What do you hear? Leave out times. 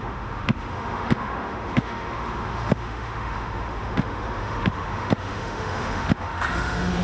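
Road traffic in the background, with a car on the road, under sharp irregular clicks.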